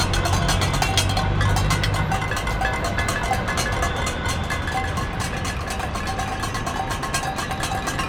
Edifício JK Bloco B - Panelaço | Banging pans protest against Bolsonaro during COVID-19 crisis
Against Bolsonaro, people bang pans and scream at the windows of their apartments at night in downtown Belo Horizonte, in JK Building.
2nd Day of protests in face of the crisis triggered by the Brazilian president after his actions when COVID-19 started to spread throughout the country.
Recorded on a Zoom H5 Recorder